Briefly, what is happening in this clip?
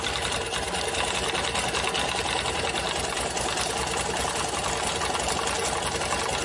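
Corven Touring 250 motorcycle engine running steadily with a fast, even mechanical clatter.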